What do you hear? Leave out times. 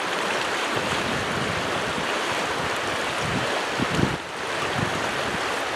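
Shallow creek riffle flowing steadily over stones: a continuous rushing of water.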